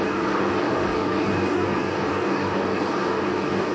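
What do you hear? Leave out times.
Cinema film projector running, its mechanism giving a steady, fast, even clatter.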